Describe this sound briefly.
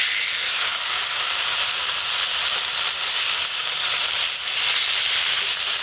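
Wagyu steaks hitting a hot cast-iron griddle over wood coals.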